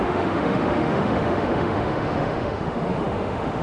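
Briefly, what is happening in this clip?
Mountain stream rushing over boulders and small cascades, a steady wash of water noise.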